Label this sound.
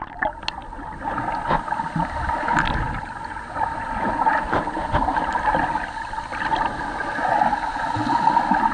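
water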